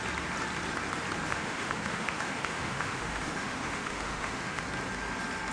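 A large crowd applauding inside a church, a dense, steady patter of many hands clapping.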